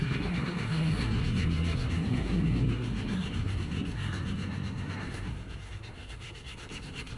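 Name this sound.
crayon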